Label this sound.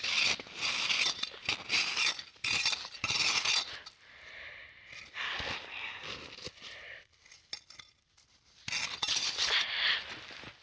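snow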